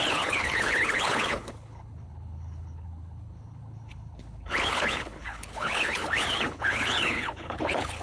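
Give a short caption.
Axial SCX10 RC crawler's electric motor and gear drive whining, rising and falling with bursts of throttle as it climbs a steep dirt and root bank, with scrabbling and knocks from the tyres and chassis.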